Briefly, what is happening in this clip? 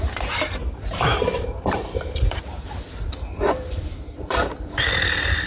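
Cooking utensils clicking and knocking against a camp pot in a string of sharp, separate strokes.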